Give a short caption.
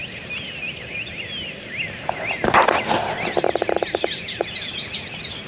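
Dawn chorus of many small songbirds chirping and trilling in a swamp woods, with a few sharp snaps.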